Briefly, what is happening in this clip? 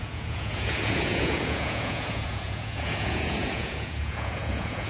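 Small waves breaking and washing up a sandy beach.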